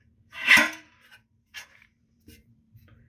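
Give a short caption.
Clicks and clatter from handling a chassis knockout punch against a stainless steel enclosure as its threaded draw stud is fitted through the pilot hole.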